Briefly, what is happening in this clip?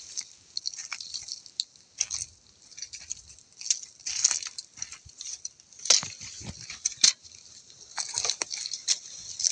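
Footsteps crunching and brushing through dry vegetation: an uneven run of crunches and rustles.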